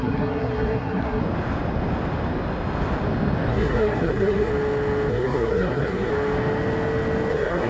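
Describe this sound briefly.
Radio-controlled model airplane in flight, heard from its onboard camera: a steady rush of wind over the microphone.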